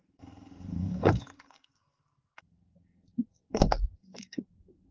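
Car tyre crushing small brittle objects: a crackle that builds to a sharp crack about a second in, then a second loud crunch near the four-second mark with a few small snaps after it.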